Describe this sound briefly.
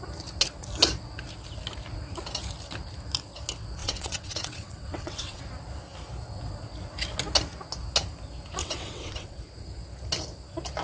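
Chickens clucking, with many short sharp clicks of clam shells and other eating by hand.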